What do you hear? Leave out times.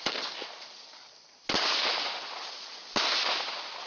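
A 250 gram 'Camaro' consumer firework cake from Shotgun Fireworks firing its shots.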